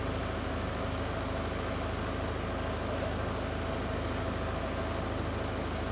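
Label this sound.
steam locomotive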